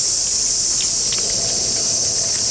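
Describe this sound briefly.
Steady high-pitched chirring of an insect chorus from the trees around the pond, unbroken throughout.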